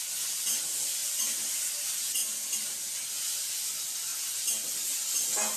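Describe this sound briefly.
Chopped tomatoes and cashews sizzling in hot oil in a metal kadai with a steady hiss, stirred with a flat spatula that scrapes and clicks against the pan many times.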